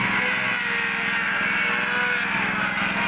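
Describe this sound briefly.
Handheld electric power planer running and shaving the face of a wide teak slab. Its whine dips in pitch as the blades bite and recovers between strokes.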